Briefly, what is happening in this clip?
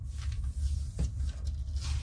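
Hands rubbing tissue paper pressed onto a gel printing plate.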